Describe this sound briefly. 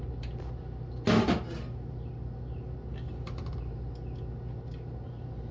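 Hand tools and small faucet parts being handled at a stainless steel kitchen sink during a cartridge replacement.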